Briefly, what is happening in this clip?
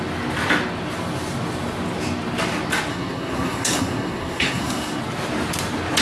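Power cord being handled and its plug pushed into the socket at the back of a laser printer.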